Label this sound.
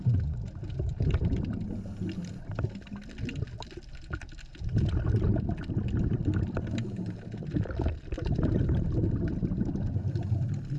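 diver bubbles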